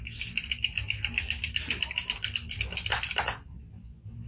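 Rapid, even clicking from a plastic milk bottle being worked in the hands, about ten clicks a second, with a louder rustle just before the clicking stops about three and a half seconds in.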